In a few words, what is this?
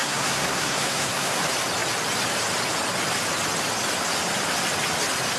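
rain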